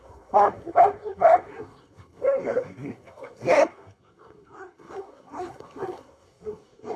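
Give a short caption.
Several dogs barking, short barks coming in irregular bursts, some overlapping.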